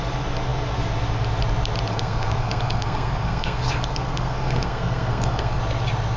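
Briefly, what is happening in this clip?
Mother cat licking her newborn kitten: irregular soft wet clicks and smacks from her tongue, over a steady low hum in the room.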